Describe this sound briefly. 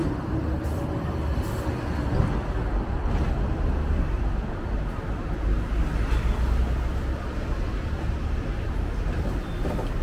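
Hong Kong double-decker tram running along its rails, heard from on board: a steady rumble.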